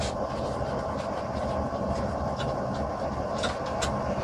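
Steady roar in a forging shop, with a few sharp metallic clicks as a wrench grips and turns an iron bar clamped in a bench vise to twist it.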